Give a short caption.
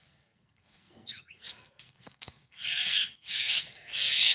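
Birds chirping and calling.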